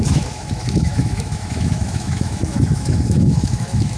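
Wind buffeting the microphone in uneven low rumbles.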